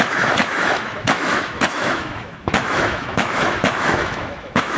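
Shotgun fire during a practical shooting stage: about eight loud shots at uneven spacing, roughly half a second to a second apart, each trailing off in a long echo.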